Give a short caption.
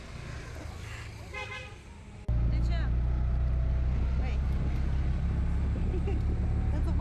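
Road noise inside a moving car.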